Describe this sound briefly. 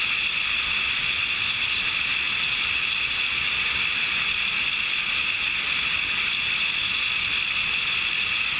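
Steady in-flight noise of a small airplane heard from a camera mounted on its wing: an even, unchanging rush of airflow and engine noise, mostly a high hiss.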